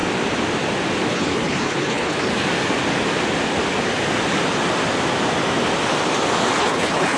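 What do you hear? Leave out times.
Ocean surf breaking along a beach: a steady, unbroken roar, with some wind.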